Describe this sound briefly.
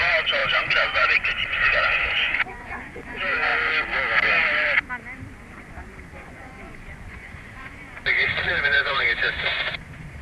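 Hot-air balloon propane burner firing in three blasts of rushing noise that start and stop abruptly.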